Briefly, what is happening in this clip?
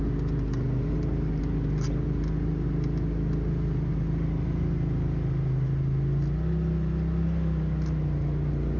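Polaris RZR Turbo S side-by-side's turbocharged twin-cylinder engine running at trail speed, heard from the cab, its pitch rising and falling with the throttle.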